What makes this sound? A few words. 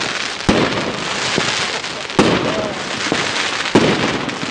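fireworks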